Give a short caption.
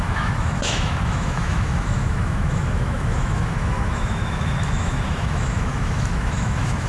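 Steady low rumble on the microphone of a handheld camera carried outdoors.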